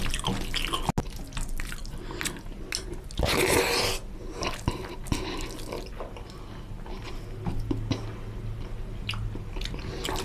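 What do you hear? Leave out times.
Close-miked wet eating of mutton curry and rice by hand: steady chewing, lip smacks and the squelch of gravy-soaked rice, made up of many short wet clicks.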